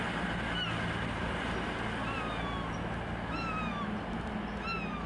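CrossCountry diesel train running past with a steady low engine hum and rumble. Over it, a short, high, falling call repeats about five times, roughly every second and a half.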